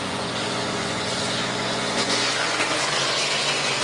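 Two diesel pickup trucks drag racing at full throttle, their engines running hard with a steady drone, over heavy exhaust and tyre noise; the engine note changes about two seconds in.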